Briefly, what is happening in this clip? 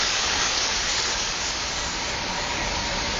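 Steady soft hiss of a homemade soda-can alcohol stove burning under a pot of water that is just short of the boil.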